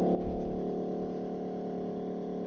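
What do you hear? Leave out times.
Aircrete foam generator running on compressed air at about 40 psi, foam pouring from its wand into a bucket.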